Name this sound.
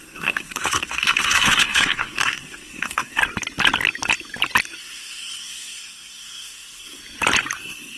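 scuba bubbles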